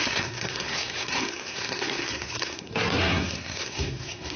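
White plastic courier mailer being cut open with a knife and handled, rustling and crinkling, with one louder, sudden burst of noise about three seconds in.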